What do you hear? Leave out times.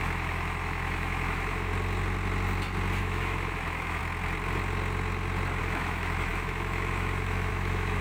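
JCB 3D backhoe loader's diesel engine running steadily while the backhoe arm is worked.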